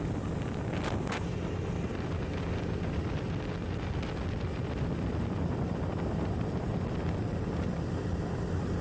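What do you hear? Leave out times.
Sunbird Corsair 218's 5.7 OMC V8 sterndrive engine running steadily at speed, with wind buffeting the microphone and the rush of water past the hull.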